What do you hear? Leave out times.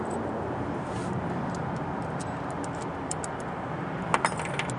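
Small metal fasteners clinking in the hands as a spring washer is fitted onto a bolt: scattered light clicks.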